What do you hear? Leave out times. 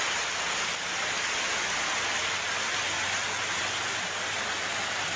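Steady rush of floodwater as a small pickup drives through it, pushing up a bow wave.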